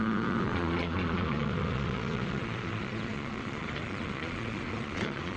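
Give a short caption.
Tipper truck's diesel engine labouring under load as the truck pulls its rear wheels out of soft mud.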